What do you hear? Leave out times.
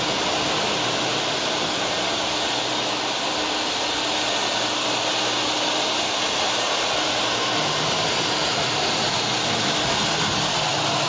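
Ruwac walk-behind industrial vacuum running steadily with its 32-inch floor sweep head, picking up silica dust from a concrete floor: a steady rush of air over a constant hum.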